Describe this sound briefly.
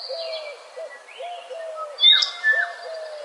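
Birdsong.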